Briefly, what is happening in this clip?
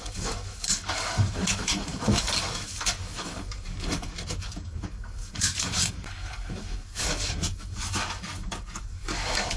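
Plastic cable ties being pulled tight around a wire bundle and trimmed with side cutters: irregular clicks, rattles and a few sharper snaps, over a low steady hum.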